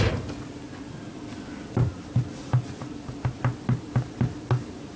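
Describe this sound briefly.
A dull thump.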